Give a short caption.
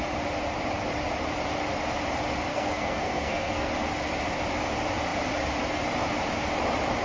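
SMRT CT251 metro train running at a steady speed, heard from inside the carriage: a constant rush and rumble of the ride with a steady low hum.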